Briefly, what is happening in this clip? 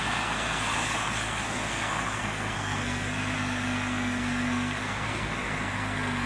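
Bobcat 331 mini excavator's diesel engine running steadily while it digs, with the rush of cars passing on the road.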